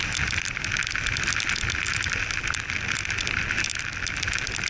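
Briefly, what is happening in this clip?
Wind and water noise on the camera of a windsurfer under way: a steady rushing hiss with a low rumble and many small crackles of spray and chop hitting the rig and board.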